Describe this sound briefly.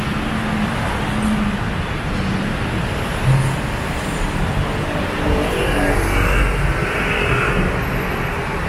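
Steady city road traffic noise with a low, rumbling undertone. A few faint, brief higher sounds rise over it now and then.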